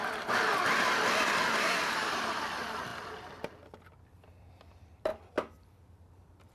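Food processor running a short burst, blending avocado, jalapeño and onion, its whir fading away over about three and a half seconds as the motor winds down. A few sharp clicks follow.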